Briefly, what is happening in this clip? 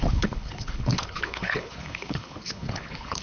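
Kayak paddle strokes from an inflatable kayak: irregular splashes and drips as the blades dip into and leave the water.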